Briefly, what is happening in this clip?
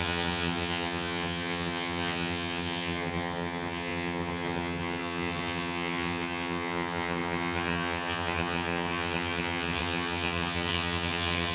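Ocean surf breaking and washing up the beach in a loud, steady rush, with a heavy low rumble of wind on the microphone.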